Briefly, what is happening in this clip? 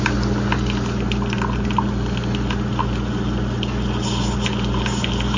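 Home espresso machine brewing a shot: a steady pump hum, with espresso trickling into the cup in small drips.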